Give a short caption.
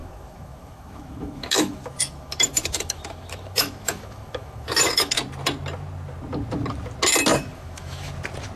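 Ratchet wrench with a spark plug socket clicking, and metal tools clinking against an outboard engine's cylinder head as the spark plugs are worked, in scattered clusters of sharp clicks.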